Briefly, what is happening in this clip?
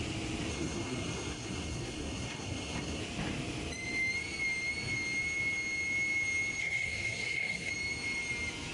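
MDF production line machinery running steadily: powered conveyor rollers and roll machines turning with a constant mechanical drone and hum.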